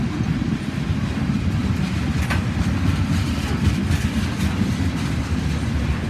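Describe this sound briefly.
Freight train of oil tank cars rolling slowly past: a steady low rumble of wheels on rail.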